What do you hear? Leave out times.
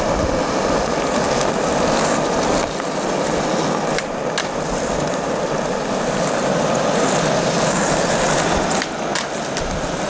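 Skateboard wheels rolling over rough asphalt and concrete, a steady grinding rumble, with scattered sharp clacks of the board hitting the ground.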